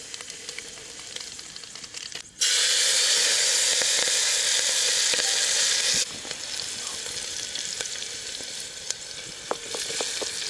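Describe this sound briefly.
Sliced onions frying in hot oil in an open pressure-cooker pot over a wood fire.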